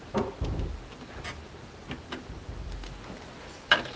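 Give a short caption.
Scattered clicks and small taps of pliers against laptop parts as the heatsink and fan area of the motherboard is worked on.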